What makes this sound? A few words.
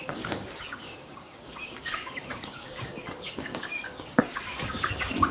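chicken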